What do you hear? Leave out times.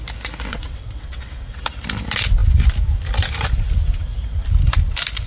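A hatchet blade striking dry firewood poles, with a few sharp knocks, and the wood cracking and splintering as it is split lengthwise and pried apart.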